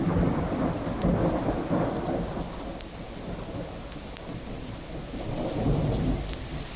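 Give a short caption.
Thunder rumbling and dying away over steady rain.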